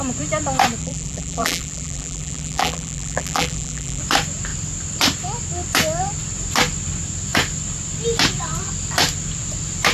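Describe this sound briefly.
Wooden club striking the top of a wooden post to drive it into the ground.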